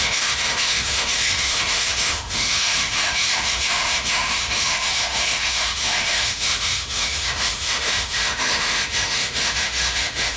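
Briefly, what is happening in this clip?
Hand ratchet wrench rasping rapidly as it is worked back and forth on the bolts holding the cutting edge to a plow moldboard.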